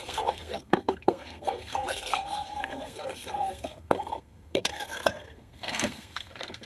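A metal spoon stirring water and yeast in a stainless steel bowl, clinking and scraping against the sides. Near the end, a bag of flour rustles as it is handled.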